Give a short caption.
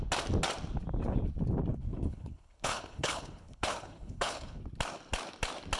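Walther Q5 Steel Frame 9mm pistol fired in a rapid string of about twenty shots, many in quick pairs, each shot trailing off in echo.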